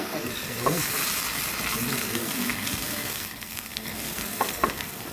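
Blanched broccoli florets and garlic sizzling in oil in a frying pan, a steady hiss that weakens about three and a half seconds in.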